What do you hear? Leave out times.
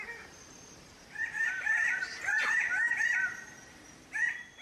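Male red birds of paradise calling at their display tree.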